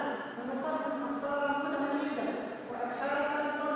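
A woman speaking Arabic into a podium microphone.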